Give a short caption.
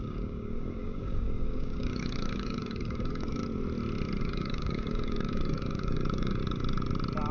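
Motorcycle engine running on a moving ride, with heavy wind buffeting the microphone.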